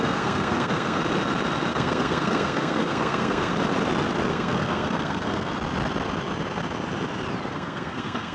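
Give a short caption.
Triumph Tiger 800 motorcycle cruising at road speed: steady wind rush over the microphone with the inline-three engine running underneath.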